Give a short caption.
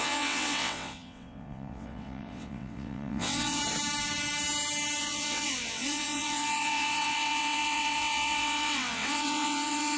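Ryobi cordless oscillating multi-tool buzzing steadily while pressed against the side of a galvanized steel can full of wet castable refractory, shaking air bubbles out of the mix.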